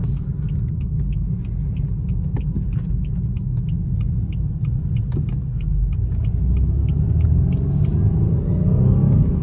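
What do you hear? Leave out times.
Road and engine rumble inside a BMW 4 Series cabin on the move.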